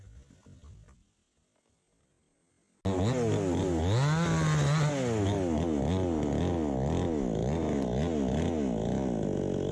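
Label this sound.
chainsaw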